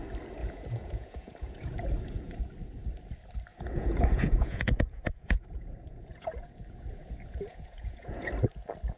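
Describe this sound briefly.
Muffled rumble and sloshing of water around a GoPro Hero 7 Black recording underwater.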